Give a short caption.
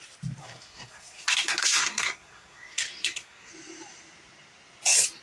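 Aerosol spray paint can hissing in short bursts.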